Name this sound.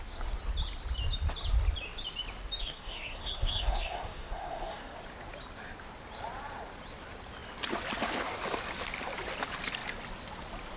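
outdoor ambience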